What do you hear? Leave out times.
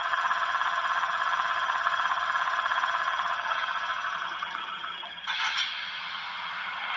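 Small electric motors of a model railway whirring during an automatic locomotive exchange by transfer table.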